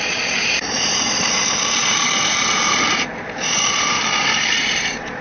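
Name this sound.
wood lathe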